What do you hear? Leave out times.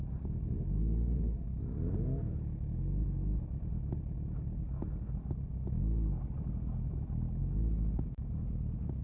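Small motorcycle's engine running under way, its pitch rising and falling as the throttle is opened and closed.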